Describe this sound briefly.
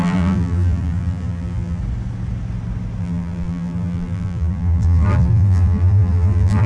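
1965 Corvette's 327, 365 hp solid-lifter V8 running through side pipes while driving, heard from inside the cabin.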